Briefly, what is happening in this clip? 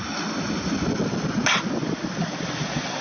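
Steady rushing of surf and wind on the microphone at the shoreline.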